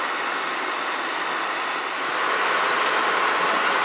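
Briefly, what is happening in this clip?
A kei van driving, its road and engine noise a steady low rumble.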